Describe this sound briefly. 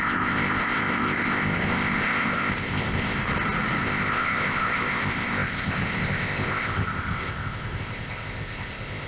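Motorcycle ridden at highway speed: the engine runs under heavy wind rush on the microphone, its note drifting up and down with the throttle.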